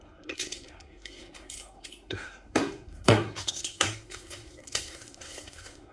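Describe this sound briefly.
Clear plastic shrink-wrap being slit with a snap-off box cutter and peeled off a cardboard product box.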